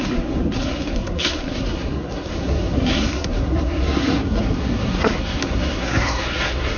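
Wind buffeting the microphone in a steady low rumble, with a few scattered crunches and rustles of dry leaf litter and twigs underfoot as someone steps through the woodland floor and into a stick den.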